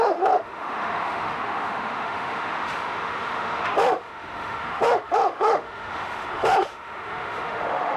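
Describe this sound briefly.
German Shepherd dogs barking.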